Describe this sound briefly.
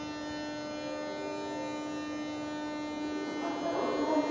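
An 81-717/714 metro train standing at the platform with its doors open, its electrical equipment giving off a steady hum with a whine of many high tones.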